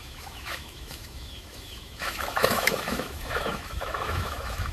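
Shallow muddy pond water sloshing and splashing as a bamboo plunge basket is worked down into it and a man wades, louder from about two seconds in.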